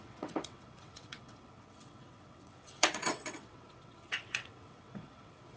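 Metal measuring spoon clinking against a plastic mixing bowl and wire whisk as seasoning is tapped into sauce: a few light clicks, then a quick rattle of metal clinks a little over two and a half seconds in, and two sharp clicks near the end.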